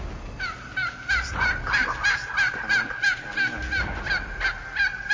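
Wild turkey yelping in a long, quick series of about three to four notes a second, starting about half a second in, over a low rumble of wind on the microphone.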